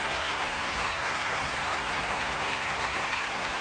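Studio audience applauding, a dense steady clapping that holds at an even level throughout.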